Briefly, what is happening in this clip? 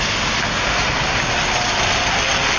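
Diesel engine of an Irizar i6 intercity coach running as the coach passes close by.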